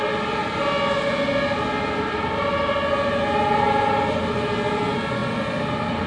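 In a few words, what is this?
fire truck siren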